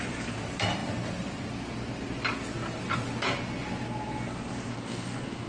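White ceramic plates clinking as they are handled and stacked on a stainless steel dish counter: four sharp clinks, the loudest about a second in. A steady low hum runs underneath.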